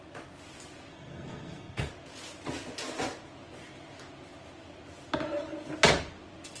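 Scattered knocks and clatter of kitchen handling, a few light ones in the first half, then a louder cluster about five and a half seconds in as a wooden board and a metal baking tray are set down on the stone countertop.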